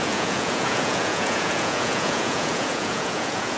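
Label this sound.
river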